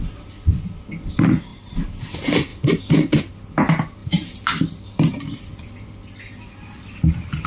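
A string of sharp knocks and clicks as a plastic jar of pickled chillies, a plastic plate and metal tongs are handled on a tabletop. The loudest knock comes about one and a half seconds in, and a few softer clicks follow near the end.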